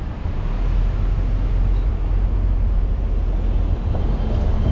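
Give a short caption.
Car driving along a city street.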